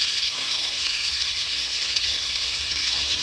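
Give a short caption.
Chopped onion and spring-onion whites sizzling steadily in hot butter in a metal pot, with a wooden spatula stirring them now and then.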